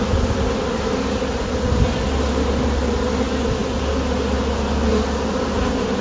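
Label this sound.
honeybee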